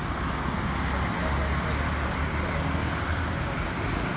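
Distant Boeing 737-800's CFM56 jet engines rumbling steadily overhead as the airliner climbs out after takeoff. The low rumble swells slightly after about a second.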